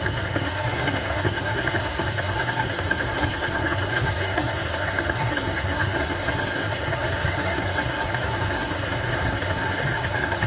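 KitchenAid Artisan stand mixer running steadily, its motor humming with a fast even pulse as the flat beater churns thick cream cheese batter in the steel bowl.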